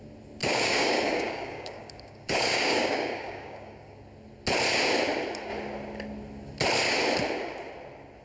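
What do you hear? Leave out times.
Six pistol shots from a Tokarev converted to 9mm Luger, firing steel-cased Tula 9mm rounds.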